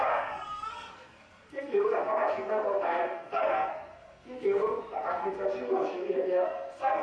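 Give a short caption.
A voice intoning a prayer in short, evenly pitched phrases, with two brief pauses.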